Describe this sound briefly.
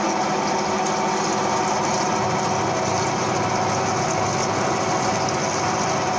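Gantry CNC drilling machine running.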